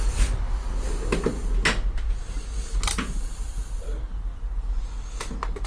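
Metal tool chest drawer being pulled open and rummaged through, hoses and cables shifting inside, with several sharp knocks and clatters along the way.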